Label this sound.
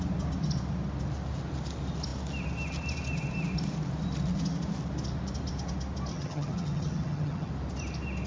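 bird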